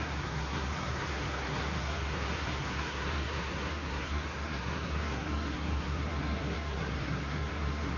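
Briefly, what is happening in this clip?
Steady low drone of a railway diesel engine running while passenger carriages are shunted slowly past.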